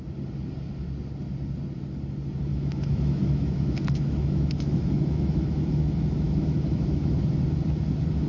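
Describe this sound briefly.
Car on the move.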